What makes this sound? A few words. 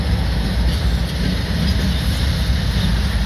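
freight train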